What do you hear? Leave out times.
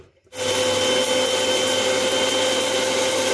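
A few light knocks as the jar is set on an electric mixer grinder.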